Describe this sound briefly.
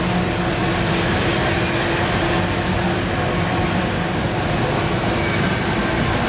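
Empty autorack freight cars rolling past close by: a steady rumble of steel wheels on rail with a faint steady hum.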